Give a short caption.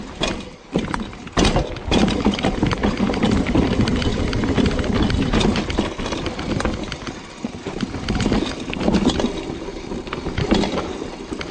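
Mountain bike riding down a dirt downhill trail: tyres rolling over ground and stones, with the bike rattling and knocking sharply over bumps as the noise swells and eases.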